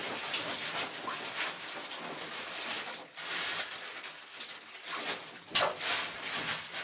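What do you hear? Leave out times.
Water sloshing and splashing in a filled bathtub as ice packs are put in by hand.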